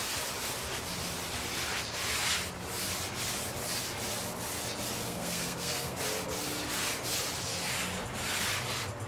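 Paper towel rubbed across a flat-top griddle plate in repeated, irregular wiping strokes, spreading a thin coat of grease over the cleaned cooking surface to season it.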